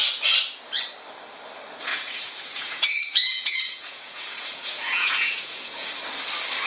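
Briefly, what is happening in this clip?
A wet galah flapping its wings hard while hanging in its aviary, giving repeated rushing flurries of feathers.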